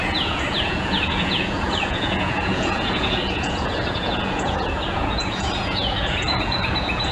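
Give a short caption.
A songbird singing a quick run of about ten down-slurred whistled notes.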